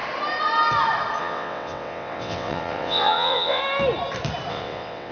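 A volleyball bouncing with sharp thuds on a hardwood gym floor, several times at irregular spacing, mixed with girls' voices calling out. A short, steady, high whistle sounds about the middle.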